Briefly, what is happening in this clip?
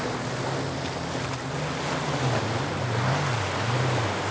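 Boat engines running as the boats cross rough inlet waves, their pitch rising and falling, over the wash and splash of the sea.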